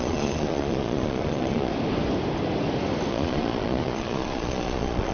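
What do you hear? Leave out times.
Steady rush of surf washing over the sand, mixed with wind buffeting the microphone.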